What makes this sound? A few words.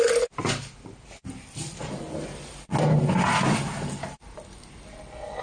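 simmering liquid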